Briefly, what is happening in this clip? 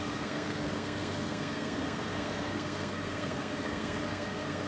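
Spiral paper tube making machine running with a steady hum.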